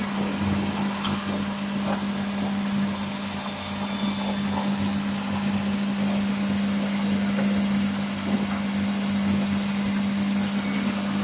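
Multi-purpose double-head wood cutting, drilling and insert-setting machine running with a steady motor hum and hiss, with a few faint ticks. Near the end the hum cuts off suddenly and a couple of sharp clicks follow.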